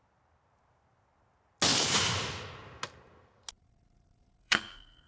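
A single 7.62x39 gunshot from an AK-pattern pistol about one and a half seconds in, its report echoing away over about a second. Near four and a half seconds in comes a sharp metallic clang with a short high ring as the bullet strikes the 3/8" hot-rolled steel plate and knocks it down.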